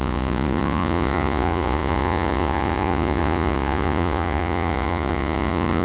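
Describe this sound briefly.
ATV engine running steadily under way, its pitch rising and falling gently as the revs change.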